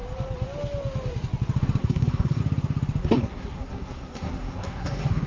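Bus diesel engine idling with a steady, rapid low pulsing, a little louder for a couple of seconds in the middle. A sharp click about three seconds in.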